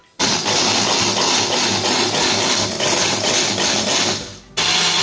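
Small bullet-style personal blender's motor running, whipping a thick cottage cheese, sour cream and cocoa mixture. It starts about half a second in, stops briefly near the end and starts again.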